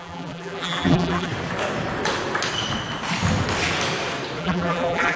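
Table tennis rally: the ball clicking off the paddles and the table in quick alternation, about two hits a second, with voices in the background.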